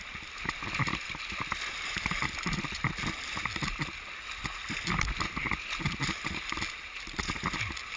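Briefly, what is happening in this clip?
River water rushing through shallow riffles around a kayak, with kayak paddle strokes and irregular low buffeting on the camera microphone.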